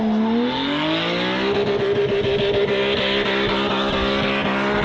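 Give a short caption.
Nissan Silvia S15 drift car with a 2JZ engine drifting. Its revs rise, drop and climb again.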